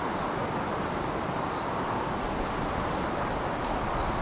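Steady outdoor wind noise with low, uneven rumble from gusts on the microphone, and a few faint bird calls.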